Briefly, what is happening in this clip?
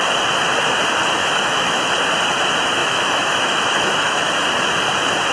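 Steady rushing of running water, an even hiss with no rises or breaks.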